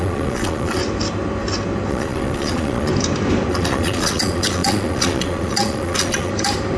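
Relay inside an Expert 1K-FA linear amplifier clicking on and off as a magnet is moved over its magnetic switch, switching a 60 m band modification in and out. There are faint ticks at first, then from about halfway a quick, irregular run of about ten sharp clicks.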